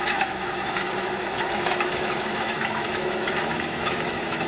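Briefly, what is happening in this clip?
Tractor engine running steadily under load while pulling a 25-disc harrow with 28-inch discs through dry, cloddy soil, over a constant rattle and clatter from the discs working the ground.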